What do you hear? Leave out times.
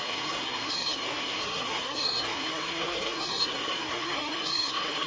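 The eight electric motors of a MultiWii octocopter whine steadily.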